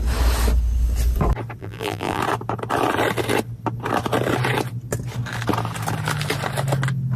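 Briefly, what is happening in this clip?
A shipping package being opened by hand: packaging tearing, scraping and crinkling, with many irregular sharp clicks and rustles.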